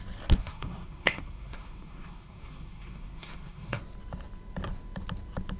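Scattered taps and clicks of hands working a bowl of wet clay paste while powdered clay is added and mixed in, with one heavy thump just under half a second in.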